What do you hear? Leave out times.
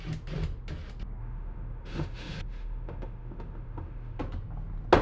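Irregular hard-plastic clicks and knocks as a Ford F-150's door trim panel is refitted and pressed onto the door, its clips snapping into place.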